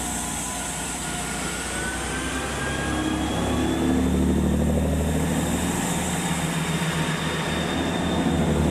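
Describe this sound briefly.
GWR Class 165 Thames Turbo diesel multiple unit moving away along the line.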